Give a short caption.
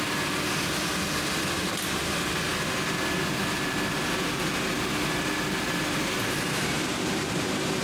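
Steady hum inside an airport automated shuttle-train car, its ventilation and equipment running with a constant low tone and a fainter high one.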